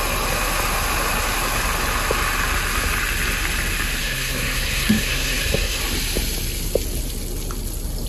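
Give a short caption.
Cola poured into a glass mug.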